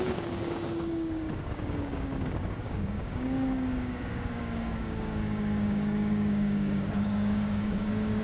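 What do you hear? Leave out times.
Suzuki GSX-R 1000 K2's inline-four engine heard onboard at racing speed under heavy wind rush.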